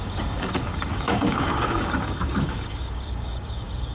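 A cricket chirping steadily, about two and a half short high chirps a second. A single sharp knock sounds about a second in, with a few faint clicks after it.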